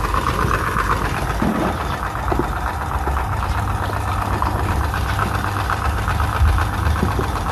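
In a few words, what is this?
toy motor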